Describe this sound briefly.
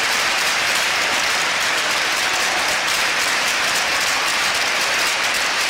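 A large crowd in an ice rink applauding steadily, many hands clapping at once.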